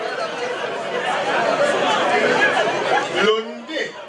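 Speech: a babble of many voices talking at once in a large hall, thinning to a single voice near the end.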